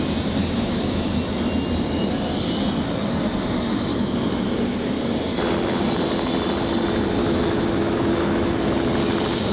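Helicopters running on a helipad: a loud, steady engine and rotor noise. About five and a half seconds in it gets slightly louder, with a steady hum added.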